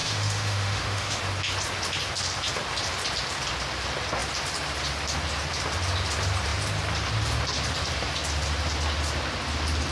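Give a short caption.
Steady rain falling, with separate drops heard close by and a low rumble underneath.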